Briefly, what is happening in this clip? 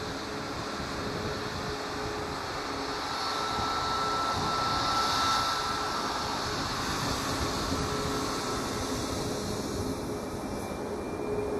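Boeing 737 MAX 8's CFM LEAP-1B turbofan engines running at taxi power: a steady jet roar with a whine on top.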